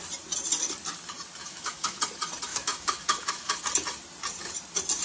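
Wire balloon whisk clicking and scraping against the sides and bottom of a stainless steel saucepan as cream béchamel sauce is whisked while it heats and thickens. Quick, uneven ticks, several a second.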